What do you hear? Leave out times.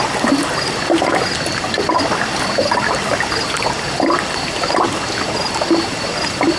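Small lake waves lapping and slapping irregularly at the water's edge, in soft uneven splashes.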